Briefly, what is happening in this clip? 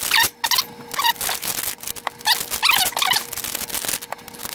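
Fast-forwarded sound of baseball card pack wrappers being torn open and crinkled, so the rustling comes quick and the sounds are pushed up into short, high squeaky chirps.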